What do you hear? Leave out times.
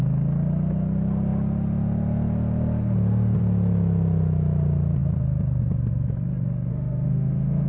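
Triumph Bonneville T100 parallel-twin engine and exhaust heard from on board while riding, its note repeatedly climbing and falling as the bike accelerates and slows.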